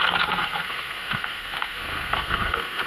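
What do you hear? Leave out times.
Birds pecking and hopping on a wooden feeder tray of mixed seed: faint, irregular light taps and clicks, with a few short high bursts of sound scattered through.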